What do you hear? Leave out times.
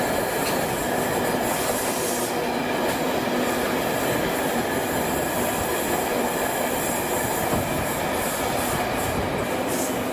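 A long engineering freight train of flat wagons loaded with concrete sleepers and track machines running past at speed, behind a Class 66 diesel locomotive: the steady, unbroken noise of wagon wheels on the rails.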